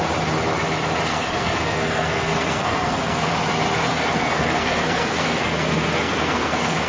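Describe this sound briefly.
UH-60J Black Hawk rescue helicopter hovering, its main rotor and twin turboshaft engines running steadily.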